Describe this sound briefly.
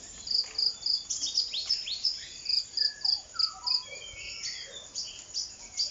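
Birds chirping in rapid repeated series over a steady, high-pitched insect trill like crickets.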